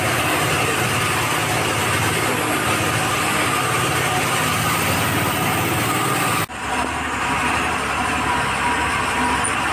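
Engine and road noise of a heavy vehicle heard from inside its cab as it drives over a rough, broken road: a steady low drone. About two-thirds of the way through it breaks off abruptly for an instant and then carries on slightly quieter.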